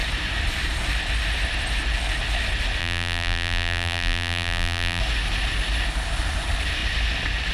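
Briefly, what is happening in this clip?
Motorcycle riding steadily at highway speed: a constant rush of wind over the camera microphone mixed with engine and tyre noise, with a heavy low rumble.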